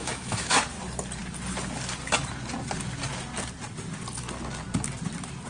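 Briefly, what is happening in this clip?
Hoofbeats of an American Quarter Horse mare walking on arena footing.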